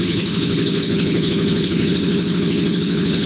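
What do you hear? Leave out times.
Motorcycle engine idling steadily.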